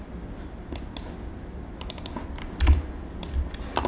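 Computer keyboard keystrokes and mouse clicks, scattered in small clusters, with a low thump about three seconds in.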